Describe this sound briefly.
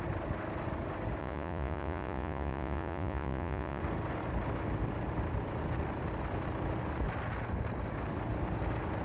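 Small gasoline engine of a motorized chopper bicycle running steadily under way through its fiber-packed muffler, with wind rushing over the handlebar camera.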